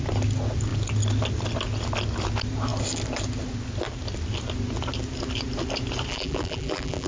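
A person chewing a bite of bakso urat, a gristly beef-tendon meatball, with many short, sharp wet mouth clicks.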